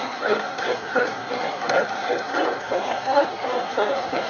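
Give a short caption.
A long train of O scale model boxcars rolling past on the track.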